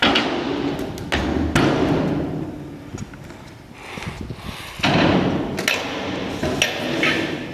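Stunt scooter wheels rolling over concrete in two stretches, broken by several sharp clacks of the deck and wheels striking the ground.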